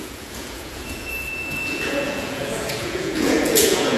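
Indistinct voices echoing in a large hall, growing louder in the second half, with a brief thin high squeak about a second in.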